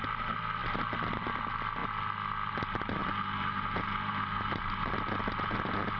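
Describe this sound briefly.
Dirt bike engine running steadily at cruising speed on a gravel road, heard up close from the bike itself.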